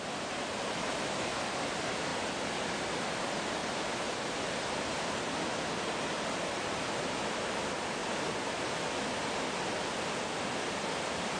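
Hirataki waterfall, the uppermost fall of the Kanome Falls, pouring over a broad rock face: a steady, loud rush of falling water with no break or change.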